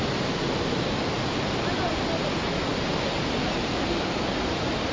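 Steady, even rush of river water flowing through the rocky gorge.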